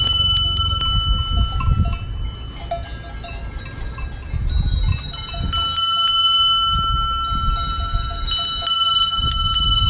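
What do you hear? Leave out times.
Cowbell on a grazing cow's collar clanking over and over, its ringing note carrying between strikes.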